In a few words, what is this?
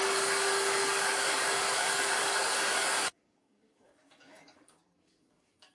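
plumbing tools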